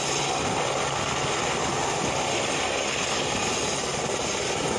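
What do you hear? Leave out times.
Army helicopter hovering low over the water, its rotor and engine running loudly and steadily.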